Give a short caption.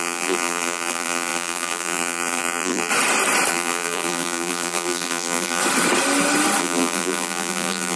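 Thick creamy sauce being poured from a plastic bowl into a slow cooker crock and spread with a spatula, with soft wet glops and squishes. A few short sharp knocks come through.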